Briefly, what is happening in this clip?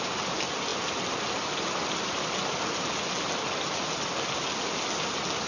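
Steady rain falling, an even hiss of many drops.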